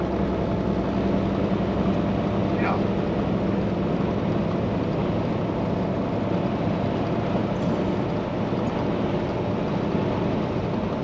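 Semi truck cruising at highway speed heard from inside the cab: a steady low engine drone over tyre and road noise.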